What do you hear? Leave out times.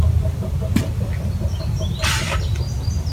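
Outdoor ambience: birds chirping and calling over a steady low rumble.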